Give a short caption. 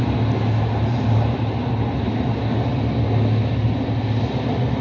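Steady running rumble of a moving intercity passenger train, heard from inside the passenger car, with faint clicks now and then.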